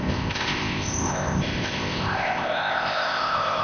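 Badminton rallies in a large sports hall: sharp racket hits and thuds of footsteps on the court floor, with voices in the background.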